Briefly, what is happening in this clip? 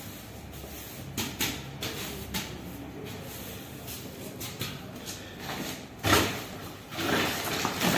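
Broom sweeping a tiled floor, with a few light knocks.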